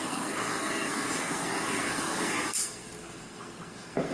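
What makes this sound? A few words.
kitchen torch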